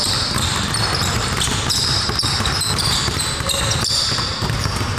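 Several basketballs dribbled at once in a dense, overlapping patter of bounces, with short high-pitched squeaks coming and going on top.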